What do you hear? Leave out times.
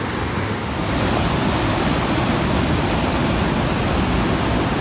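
Flood water spilling over the Burdekin Falls Dam's concrete spillway and rushing through rocky channels below.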